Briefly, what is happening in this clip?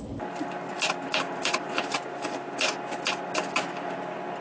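A string of sharp, irregular clicks and taps over a faint steady hum.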